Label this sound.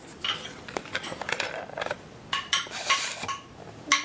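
microphone stand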